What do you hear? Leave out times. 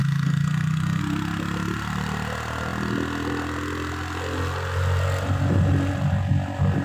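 A car's engine and tyre noise heard from inside the moving car.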